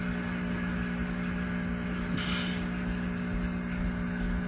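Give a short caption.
Steady low electrical hum from N scale model freight trains running on the layout.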